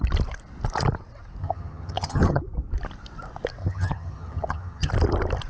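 Wave pool water splashing and sloshing over a camera as it dips in and out of the waves, in irregular bursts. It sounds briefly muffled and gurgling around the middle, while the camera is under water.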